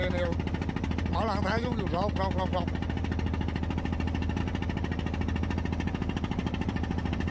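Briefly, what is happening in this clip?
A small wooden boat's engine running steadily under way, a constant low drone that does not change.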